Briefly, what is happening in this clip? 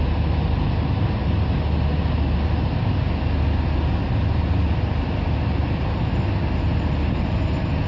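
Boat engine running steadily with an even low drone and faint steady tones above it, mixed with rushing water and wind noise.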